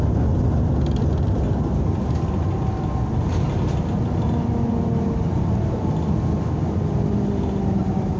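Cabin noise inside a moving NABI 60-BRT articulated city bus: a steady engine and road rumble with a faint changing whine from the drivetrain, and a short knock about three and a half seconds in.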